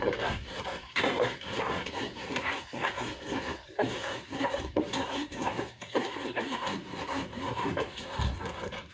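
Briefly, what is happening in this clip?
A dog panting, a run of quick, uneven breaths.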